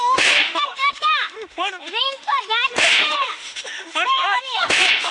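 Three loud, sharp whip-like cracks of blows, about two seconds apart, with a voice crying out between them.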